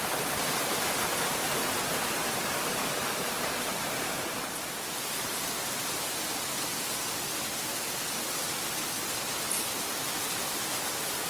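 Rushing water of a mountain stream cascading through a gorge: a steady, loud, even rush, dipping slightly about five seconds in, with one small tick near the end.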